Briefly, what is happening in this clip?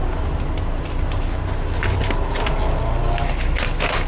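A paper instruction leaflet rustling and crackling as it is unfolded by hand.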